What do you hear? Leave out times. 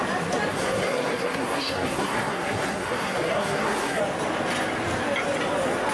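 Busy restaurant din: many overlapping voices with dishes and utensils clinking now and then.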